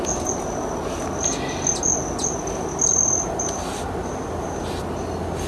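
A high, steady insect trill, swelling louder a few times, most strongly a little after two and a half seconds in.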